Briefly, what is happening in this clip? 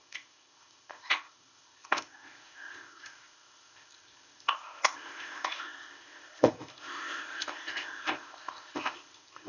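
Spoons and ceramic bowls clinking and knocking on a dining table during a meal, in scattered separate strikes with quieter scraping between them.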